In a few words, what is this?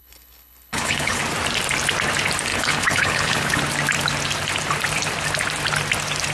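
stream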